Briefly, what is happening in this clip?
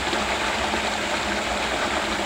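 Water rushing and churning steadily as a whirlpool vortex swirls down a drain hole, with a steady low hum underneath.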